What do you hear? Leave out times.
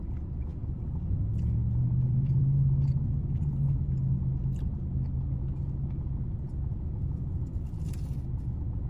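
Eating sounds from fried chicken: short chewing and biting clicks over the steady low rumble of a car cabin.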